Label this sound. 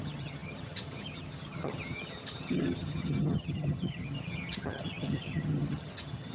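bison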